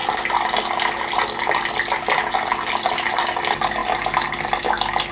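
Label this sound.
water fountain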